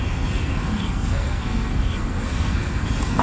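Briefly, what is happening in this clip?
Wind rumbling on the microphone.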